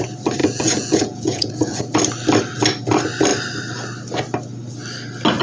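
Steel parts of a Maddox 5-pound slide hammer clicking and scraping in the hand as the hook adapter is fitted onto the shaft: a run of small irregular metal clicks, with a sharper knock near the end. A steady low hum runs underneath.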